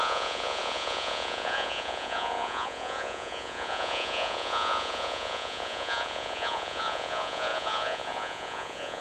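Thin, narrow-sounding voice chatter, as from a railroad scanner radio, with a low steady diesel locomotive engine running faintly underneath.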